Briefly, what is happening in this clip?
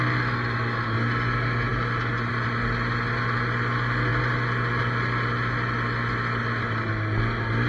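Snowmobile engine running at a steady low speed, a constant low hum.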